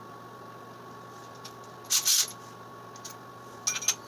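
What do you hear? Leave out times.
A few short clinks and clatters of metal tools and parts being handled and set down.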